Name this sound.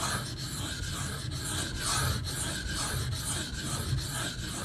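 knife sharpening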